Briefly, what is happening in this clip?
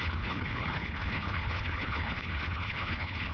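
Freefall airflow rushing over a helmet camera's microphone: loud, steady wind noise with no break.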